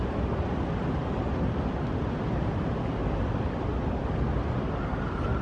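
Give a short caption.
Water rushing steadily down the concrete channel of a river rapids ride, a continuous loud wash of whitewater.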